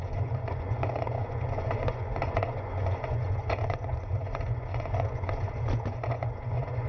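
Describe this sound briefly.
Bicycle rolling along a wet paved path, heard through a seat-post-mounted GoPro: a steady loud rumble of road vibration with many small clicks and rattles.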